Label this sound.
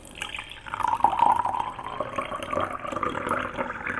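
water pouring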